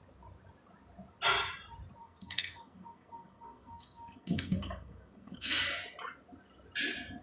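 A cat shifting and pawing at a fabric-covered sofa: several short scratchy rustles of claws and paws on cloth, with a few soft thumps about halfway through.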